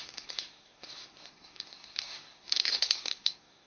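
Dry palm fronds and leaf litter crackling and crunching as someone moves through them, in two bursts: one at the start and a louder one about three seconds in.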